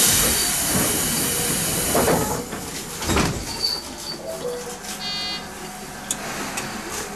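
Tobu 10030-series electric train standing at a station: a sudden hiss of air lasting about two seconds, then two heavy thuds a second apart, as its pneumatic doors close, all over a steady low hum. A short high tone sounds about five seconds in.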